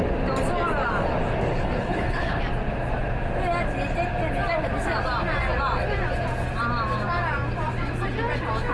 from Zhongxiao Xinsheng Station to Minquan West Road station, Binaural recordings, Sony PCM D50 + Soundman OKM II